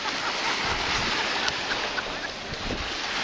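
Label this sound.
ocean waves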